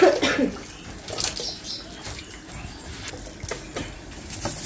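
A short warbling bird call right at the start, then a few scattered clinks of a metal ladle and spoon against aluminium cooking pots as fish curry is ladled from one pot into another.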